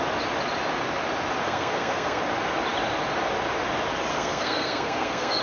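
A steady rushing noise without any beat, with small birds chirping several times over it, most of the chirps in the second half.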